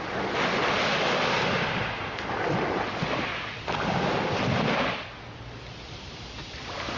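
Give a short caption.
Small sea waves breaking and washing over a pebble shingle beach.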